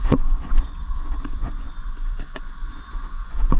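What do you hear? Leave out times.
Tomato foliage rustling and pruning shears clicking as tomato vines are trimmed, with several sharp snips and louder bursts of leaf rustle. Behind it, a steady insect chorus drones.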